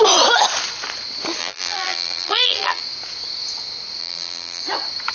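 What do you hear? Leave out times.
A woman's wordless, high-pitched squeals of disgust and a rough gagging sound, in several short bursts, while scooping up dog droppings in a plastic bag. Crickets chirp steadily behind.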